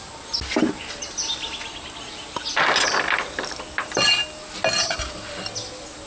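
A few separate sharp knocks and clinks from a cleaver cutting chives on a wooden chopping block and against a metal tray, spaced a second or more apart.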